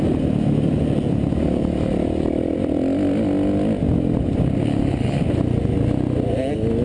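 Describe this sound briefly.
Motocross dirt bike engine being ridden hard, its pitch rising and falling again and again as the throttle is opened and closed through the gears and corners.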